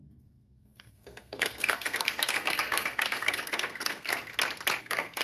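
Audience clapping in applause, beginning about a second in and quickly building to a dense clatter of hand claps.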